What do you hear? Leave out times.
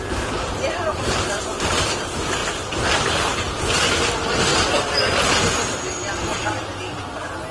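Cabin noise inside a moving EMT Madrid city bus.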